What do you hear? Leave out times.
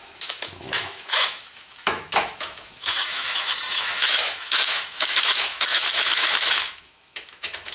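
A socket ratchet drives in the valve cover bolts on a Kohler single-cylinder engine. It runs in five bursts of rapid clicking with a thin high whine, one bolt after another. A few separate clicks and knocks come first, as the socket is set on.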